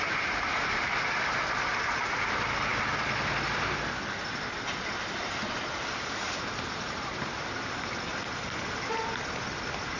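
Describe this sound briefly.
Street ambience with passing vehicle traffic: a low engine hum in the first part.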